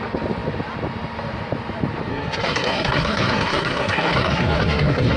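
Volvo wheeled excavator's diesel engine running while its hydraulic demolition grab breaks up a concrete wall. About two seconds in, a dense clatter of crunching and falling masonry begins, and near the end the engine grows louder as it works under load.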